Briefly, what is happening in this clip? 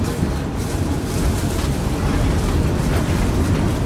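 R-46 subway car running through a station, its wheels and traction motors making a steady rumble that grows gradually louder as the train gathers speed.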